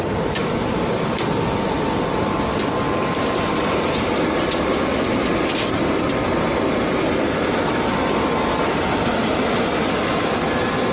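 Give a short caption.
MPP plastic pipe extrusion line running.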